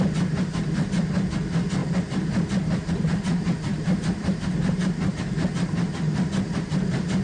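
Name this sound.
steam train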